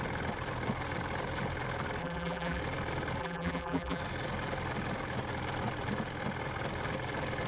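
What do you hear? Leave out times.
Small tiller-steered outboard motor on a jon boat running steadily at low speed.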